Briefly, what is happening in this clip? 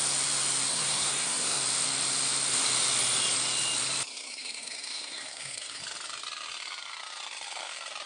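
Angle grinder with a twisted-knot wire cup brush running against a metal engine oil sump, scrubbing off the old paint with a steady high whine.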